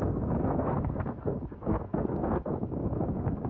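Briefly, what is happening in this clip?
Wind buffeting a phone microphone in loud, irregular gusts over the steady roar of Gullfoss waterfall.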